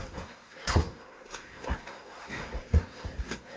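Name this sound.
crawling caver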